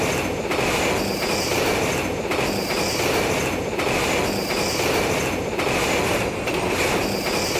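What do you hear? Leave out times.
Passing passenger train running on the rails.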